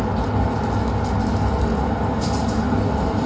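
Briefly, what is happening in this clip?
A steady low rumbling drone from a recorded soundscape played over a lecture hall's speakers, with a few faint brief crackles now and then.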